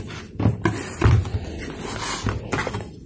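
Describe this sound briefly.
Knocks and scrapes of a crusty bread loaf and a bread knife being handled on a plastic cutting board: several sharp knocks.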